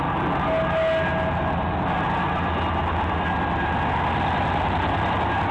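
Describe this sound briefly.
EMD G22U diesel-electric locomotive's 12-cylinder two-stroke engine running steadily under load as it pulls freight cars over a level crossing.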